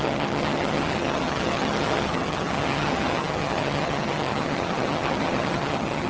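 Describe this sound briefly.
A fast mountain river rushing over boulders in whitewater rapids: a loud, steady rush of water with no breaks.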